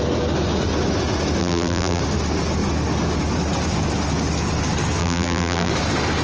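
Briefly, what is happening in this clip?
Preet 987 combine harvester running: a loud, steady drone of its diesel engine and threshing machinery.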